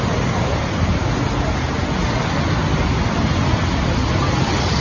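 Steady low rumble of road traffic, with no distinct events.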